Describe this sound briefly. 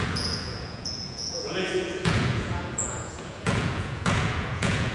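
Basketball bouncing on a hardwood gym floor, with sneakers squeaking and players and spectators calling out, echoing in a large gym.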